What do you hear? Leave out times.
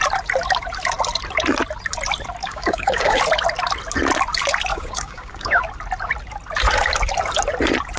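Water trickling and splashing unevenly from an old borewell pipe in the ground that flows naturally without any pump, as a hand reaches into the flow to scoop it up.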